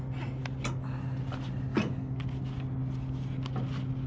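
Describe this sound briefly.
Truck engine idling with a steady hum while a nylon cargo strap is handled, giving a few scattered ticks and rustles.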